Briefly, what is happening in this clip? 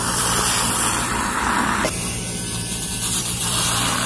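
Handheld battery-powered milk frother whirring steadily as it mixes a mug of coffee, a small-motor hum.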